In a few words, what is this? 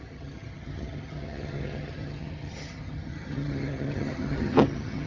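vehicle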